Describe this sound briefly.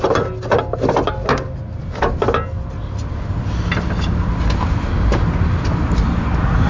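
Hand tools clicking and clanking against metal in irregular clusters while parts are worked loose in a car's engine bay, over a steady low rumble.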